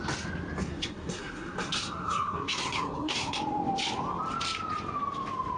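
Emergency vehicle siren wailing: its pitch slides up for about a second, falls slowly for about three seconds, then rises again near the end and starts falling. A scatter of sharp, short hits sounds over it.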